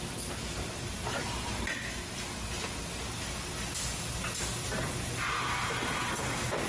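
Thermoforming machine running: a steady mechanical hum, with sharp clacks scattered through it and a short hiss of air about five and a half seconds in.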